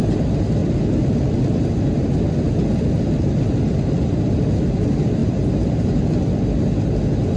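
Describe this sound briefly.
Boeing 737-800 cabin noise heard from a window seat.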